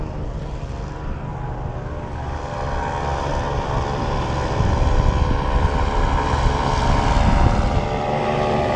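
Powered paraglider's engine and propeller droning, growing steadily louder as it flies closer.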